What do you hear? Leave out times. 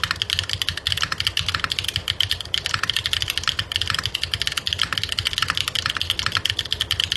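Continuous fast typing on a Mode Tempo mechanical keyboard prototype with a copper plate, Mode Obscura switches and Mode Obscura keycaps.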